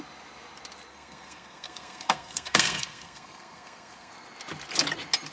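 Plastic retaining clips of a Honda Civic's centre dash bezel popping loose as the panel is pried out with a plastic trim puller. A few sharp clicks and snaps, the loudest about two and a half seconds in, then a quick run of clicks near the end.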